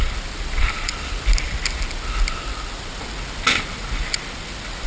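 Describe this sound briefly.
Scattered small clicks and knocks of gear and ammunition being handled at a shooting bench.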